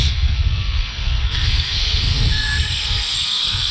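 Earthquake XT 20V brushless 4.5-inch angle grinder running steadily with its disc pressed against the face of a rusty cast-iron brake rotor, grinding off the rust, with a steady motor whine.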